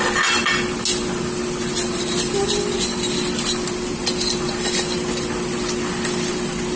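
Kitchen tongs knocking against roast potatoes and a ceramic plate: three sharp clicks about half a second in, then a few lighter ticks, over a faint steady hum.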